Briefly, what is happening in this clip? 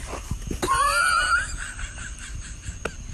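A toddler's voice.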